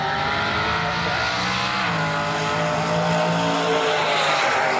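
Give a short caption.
Two drag-racing cars, a Chevrolet S10 pickup and a Dodge Dart, accelerating hard down the strip at full throttle.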